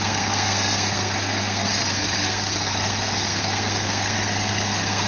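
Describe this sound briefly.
Doppstadt DW 3060 slow-speed shredder running steadily on its diesel engine while shredding brush, together with the material handler's engine: one constant low drone with no breaks.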